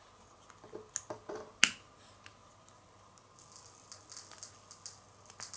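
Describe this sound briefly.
K'nex plastic pieces being handled and snapped together.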